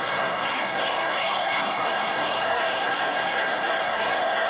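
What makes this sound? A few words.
diesel locomotive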